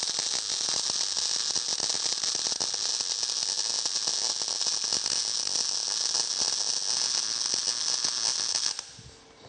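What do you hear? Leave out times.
Electric arc welding on steel.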